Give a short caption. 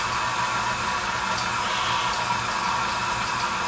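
KitchenAid Artisan stand mixer running steadily at a low speed, its beater blade turning through chocolate chip cookie dough.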